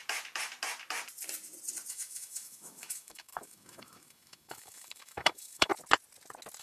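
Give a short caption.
Toothbrush scrubbing metal camshaft parts wet with diesel.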